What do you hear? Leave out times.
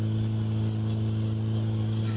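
Fire-sport portable fire pump engine running steadily at constant high speed, one unchanging drone with no rise or fall, while the hose attack is under way.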